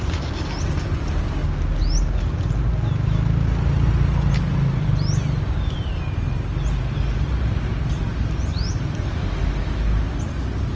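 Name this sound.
bird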